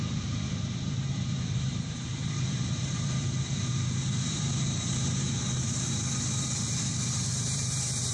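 Diesel locomotives of an approaching Norfolk Southern freight train, a steady low engine drone. High rail and wheel noise builds over the last few seconds as the lead units arrive.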